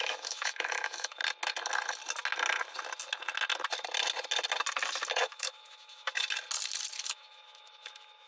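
Clicking, scraping and rattling of a screwdriver, screws and a metal-and-plastic switch cover plate as wall light switches are unscrewed and pulled from the box, with a sharp clack about five seconds in. The handling stops about seven seconds in, leaving a faint steady hum.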